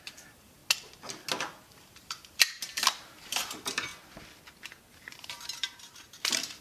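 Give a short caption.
Irregular plastic clicks and clacks of a small handheld radio-control transmitter being handled and its case opened.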